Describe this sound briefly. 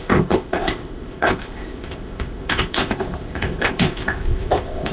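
Irregular clicks and knocks of plastic cutting plates and an embossing folder being handled and run through a hand-cranked Big Shot die-cutting machine.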